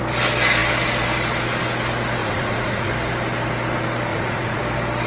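Ninja Foodi XL Grill's air-crisp fan running steadily with a low electrical hum, its rush of air growing stronger shortly after the start and then holding.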